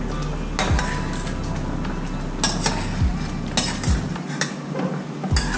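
Utensils stirring and scraping in a stainless steel frying pan of simmering cream sauce, with about five sharp clinks of the utensil against the pan at irregular intervals.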